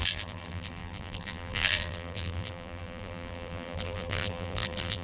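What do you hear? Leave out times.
Quarters clicking into the coin slot of a coin-operated car wash vacuum, a few separate clicks.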